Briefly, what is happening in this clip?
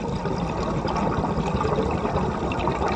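Rushing water, a steady noisy wash that swells and fades.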